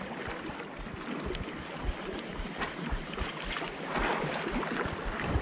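Sea water washing and lapping against shoreline rocks, with a brief swell of splashing about four seconds in. Wind buffets the microphone unevenly.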